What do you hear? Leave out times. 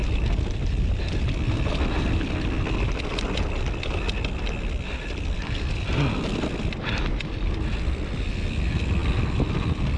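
Wind buffeting a GoPro microphone on a mountain bike descending a dirt singletrack, with tyres on dirt and the bike rattling over rough ground in many small clicks.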